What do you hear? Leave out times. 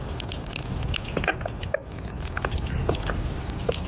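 Sugar glider eating an egg-filled female silkworm moth, close up: a steady, irregular run of small chewing clicks and mouth smacks.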